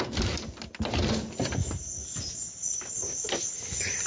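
A few thumps in the first second and a half as the back door is opened and gone through, then crickets chirping in a steady high chorus outside.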